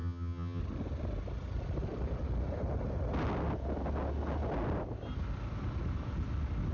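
Wind buffeting the microphone on a moving motorcycle, a heavy low rumble over road noise. A louder rushing stretch runs from about three to four and a half seconds in.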